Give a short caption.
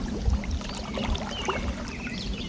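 Kayak paddle strokes.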